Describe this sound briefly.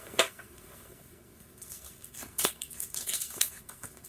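Scattered sharp slaps and clicks with rustling: a freshly caught yellow perch flopping on the ice and fishing rods and reels being handled.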